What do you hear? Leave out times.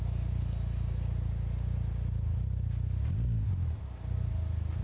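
Exhaust of a 2023 Honda Civic Type R FL5's turbocharged 2.0-litre four-cylinder running through an R1 Titan triple-tip exhaust.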